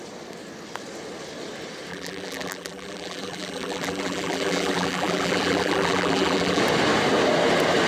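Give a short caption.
c2c Class 357 Electrostar electric train passing through on the line beside the platform without stopping.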